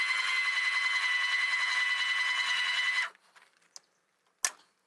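Ram 3,500-pound electric A-frame trailer tongue jack running under its motor, a steady high whine that cuts off sharply about three seconds in. Two sharp metallic clicks follow near the end as the hitch coupler is handled.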